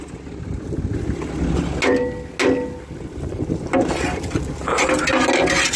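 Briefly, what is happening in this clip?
Stuck soil being knocked and scraped off a plough's metal bodies.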